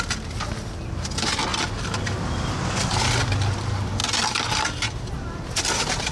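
Short-handled hoe scraping and dragging loose soil, four scraping strokes about every second and a half, heaping earth around the base of a newly planted banana plant.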